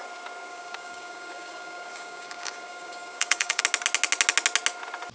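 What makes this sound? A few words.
drill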